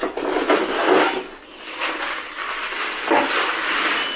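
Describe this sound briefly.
Packaging and parts being handled as a CPU water cooler is pulled out of its box.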